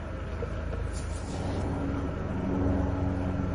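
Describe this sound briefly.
Maitake mushroom being torn apart by hand.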